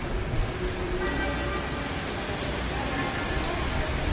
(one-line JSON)
{"title": "malo (vi) - domus artium, dicembre", "date": "2008-12-15 21:24:00", "latitude": "45.66", "longitude": "11.40", "altitude": "121", "timezone": "Europe/Berlin"}